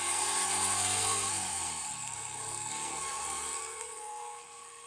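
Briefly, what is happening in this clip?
Wilesco D455 toy steam engine running fast with a high whir and hiss.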